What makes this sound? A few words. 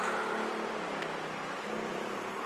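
coach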